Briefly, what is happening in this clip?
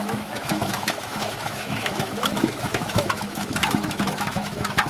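Pond water splashing and sloshing as fish thrash in a seine net and are picked out by hand, with many irregular sharp splashes.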